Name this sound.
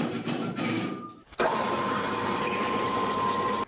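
drill press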